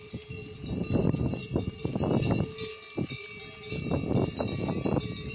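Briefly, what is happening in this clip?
Bells on a train of pack yaks ringing steadily as the animals walk past over rocky ground, with irregular bursts of rough noise over the top.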